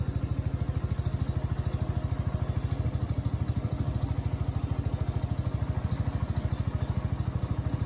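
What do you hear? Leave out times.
Engine of a small wooden boat running steadily under way, a fast, even chugging with a deep hum.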